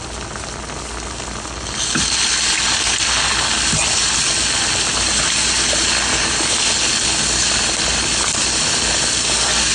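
A pot of rice and chicken gizzards in broth being stirred with a silicone spatula: a wet sloshing hiss that grows louder about one and a half seconds in, with a few light knocks of the spatula against the pot.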